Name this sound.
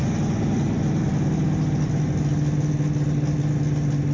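dragster engine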